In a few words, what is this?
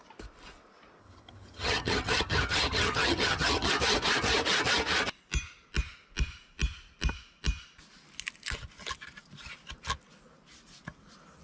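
hand saw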